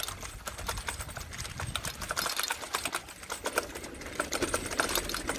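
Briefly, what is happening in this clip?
Bicycle rattling and clicking steadily as it is ridden over a rough surface.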